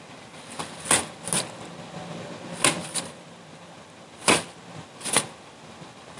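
Sharp light taps and clicks: hands folding and pressing soft dough on a marble counter. Three clear clicks come about a second and a half apart, with fainter ones between, over a low room hum.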